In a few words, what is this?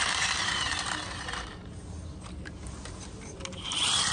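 toy truck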